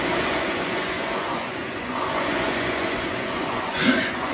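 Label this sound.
rowing machine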